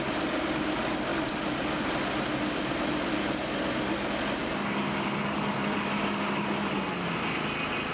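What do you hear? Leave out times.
Heavy construction machinery running: the diesel engine of a hydraulic excavator at work.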